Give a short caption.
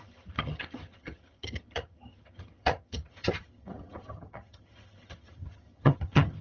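Scattered knocks and metallic clicks of hand work at a stopped wood lathe: wood being handled and metal chuck bars worked in the chuck.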